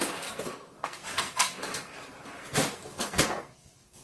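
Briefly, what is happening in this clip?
Kitchen handling sounds as frozen goat's milk and ice are put away: rustling and several sharp knocks, with a door opening and closing.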